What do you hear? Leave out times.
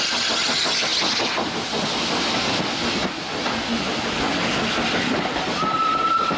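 Small steam tank locomotive working up the line with rapid, rhythmic exhaust beats.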